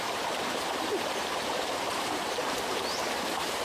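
Steady, even rushing noise, with a faint short rising chirp about three seconds in.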